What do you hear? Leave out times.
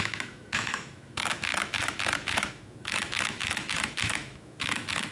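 Stock KZZI K75 Pro 75% mechanical keyboard with stock Moment switches being typed on.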